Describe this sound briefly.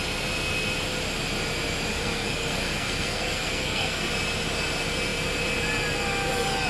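Jet aircraft on the apron idling, a steady rumble under several steady whining tones.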